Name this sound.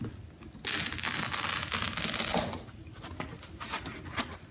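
carpet knife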